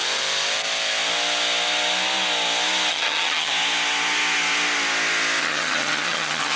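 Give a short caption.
Two-wheel-drive pulling truck's engine at full throttle, hauling a weight-transfer sled down the track.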